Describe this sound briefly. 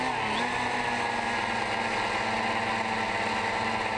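DJI Phantom 2 quadcopter's brushless motors and 9-inch carbon-fibre propellers whining, heard from a camera mounted on the drone itself.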